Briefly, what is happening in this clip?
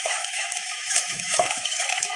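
Silicone pastry brush spreading oil around the inside of a metal bowl to grease it: a faint soft brushing with small scattered ticks.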